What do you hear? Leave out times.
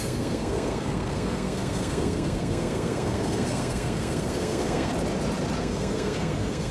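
Freight train of empty centerbeam flatcars rolling past, a loud steady rumble of steel wheels on rail.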